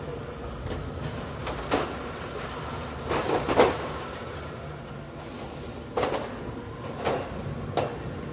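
Irregular knocks and clatters of plastic drinks crates holding glass bottles being handled and set down, each knock with a short ring. Under them runs a steady low hum.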